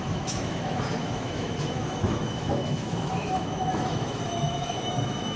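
Siemens Combino tram passing close by on street track, its running rumble carrying a steady high-pitched whine, with a sharp knock near the middle.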